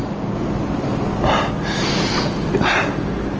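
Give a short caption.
A man breathing and sniffing close to a microphone, three short breaths or sniffs, over a steady loud hiss with a faint low hum.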